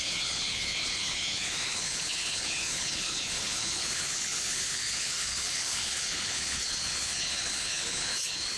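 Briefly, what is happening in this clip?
Handheld electric die grinder with a small buffing wheel running against rubber conveyor belt, roughening the splice steps for bonding. Its high whine wavers up and down in pitch as the wheel is pressed into the rubber and eased off.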